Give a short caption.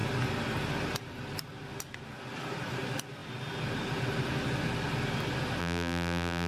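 A metal spoon stirring curd rice in a ceramic bowl, with scattered sharp clinks and scrapes against the bowl, over a steady background hum.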